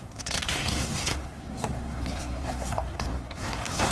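A paper page of a decomposition-book sketchbook being turned by hand: a soft paper rustle about half a second in, then light scattered handling clicks as the page settles.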